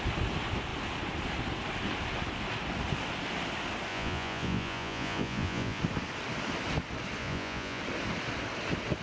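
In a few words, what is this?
bow wave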